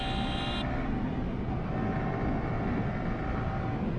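Steady wind and engine noise of a sport motorcycle cruising along a road, heard from the rider's seat. A brief high beep sounds at the very start.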